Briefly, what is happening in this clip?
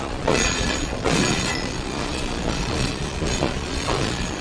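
A moving passenger train heard from inside the carriage: a steady rumble and rush, with wheels clattering on the rails and many irregular knocks and rattles throughout.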